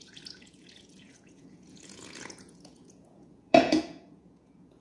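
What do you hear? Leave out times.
Clear liquid poured from a glass measuring jug into a stainless steel mixing bowl of eggs and flour, trickling and splashing briefly. Two sharp knocks.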